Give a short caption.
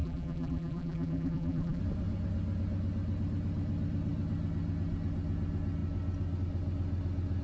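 Car engine cold start.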